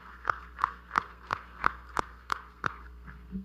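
Hand claps of praise in a steady rhythm, about three a second, nine or ten claps that stop about three seconds in.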